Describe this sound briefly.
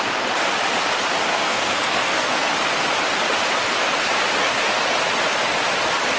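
Rushing creek water tumbling over rocks in a small cascade.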